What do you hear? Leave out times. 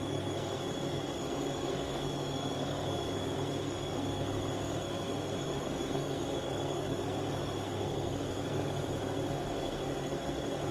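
Mazak CNC lathe starting its program: a steady machine hum.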